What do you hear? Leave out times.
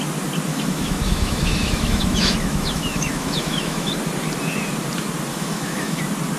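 Birds calling in short, high chirps scattered throughout, over a steady outdoor hiss.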